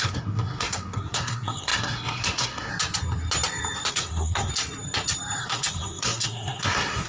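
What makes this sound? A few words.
football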